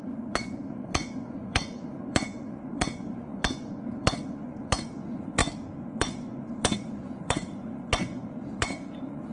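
Hand hammer striking a steel chisel held on a red-hot railroad spike, cutting the eye slot for a tomahawk head: about sixteen evenly paced metallic hits, roughly one and a half a second, that stop shortly before the end. A steady rush from the lit forge runs underneath.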